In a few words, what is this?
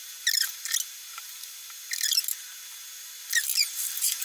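knife on plate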